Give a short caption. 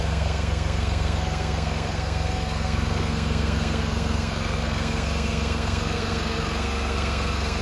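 Kawasaki Ninja 125's single-cylinder four-stroke engine idling steadily, just after being started.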